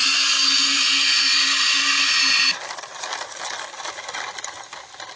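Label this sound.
toy excavator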